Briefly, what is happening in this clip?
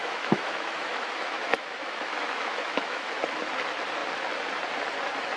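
Steady rain falling on forest foliage, with scattered louder drop ticks.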